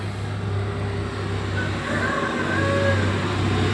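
Steady low hum under an even background hiss, with a few faint brief tones a little past the middle.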